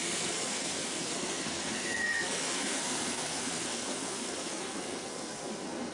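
Stainless-steel Nankai commuter electric train standing at the platform with its doors open, its onboard equipment giving a steady hiss. A short, high squeal comes about two seconds in.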